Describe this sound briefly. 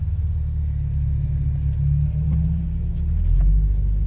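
Modified VW Golf 7.5 R's turbocharged 2.0-litre four-cylinder engine, fitted with an aftermarket downpipe, running at low revs: a steady low drone mixed with road rumble, its pitch stepping up and down.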